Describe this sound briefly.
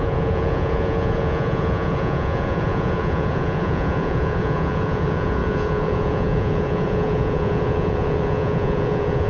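Inside a New Flyer C40LF transit bus at about 69 mph: the rear drive axle sings, a steady gear whine over heavy engine and road rumble, drifting slightly lower in pitch.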